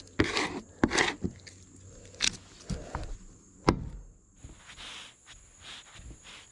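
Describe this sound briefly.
Repeated short scraping strokes of a hand spreader working carpet adhesive across a plywood deck, mixed with footsteps on the boards.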